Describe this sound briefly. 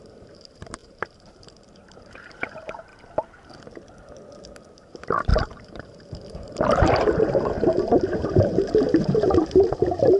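Underwater sound heard through a submerged camera.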